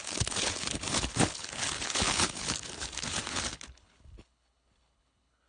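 Thin plastic packaging bag crinkling and tearing as it is pulled open by hand right against the microphone, a dense, loud crackle that stops about three and a half seconds in.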